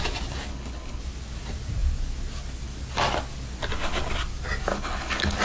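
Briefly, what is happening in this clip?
Gloved hands handling a smartphone's cardboard box and inserts and lifting a plastic wall charger out of its tray. There are scattered clicks and taps and several rustling scrapes.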